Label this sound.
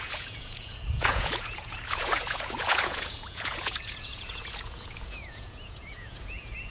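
fish splashing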